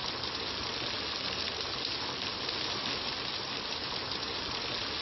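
A steady hiss with scattered faint crackles and clicks.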